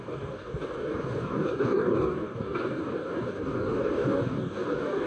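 Wind and choppy sea water make a steady rushing noise that swells a little about one and a half seconds in.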